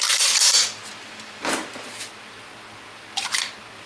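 Metallic clacks and rattles of an unloaded Skorpion vz.61 submachine gun as its action is worked by hand. A loud cluster of clacks comes in the first second, then lighter clicks about two seconds in and again near the end.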